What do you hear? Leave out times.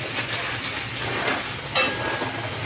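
Water spraying from a garden hose onto potted plants and wet pavement, a steady hiss.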